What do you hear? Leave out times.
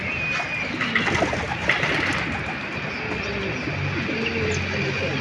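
Domestic pigeons cooing in low repeated calls.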